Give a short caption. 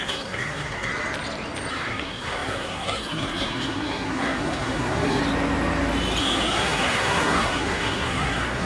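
Crows cawing repeatedly over city street noise.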